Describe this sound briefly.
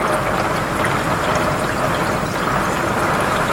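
Heavy rain falling steadily, a dense even hiss of drops splashing onto a waterlogged street and garden.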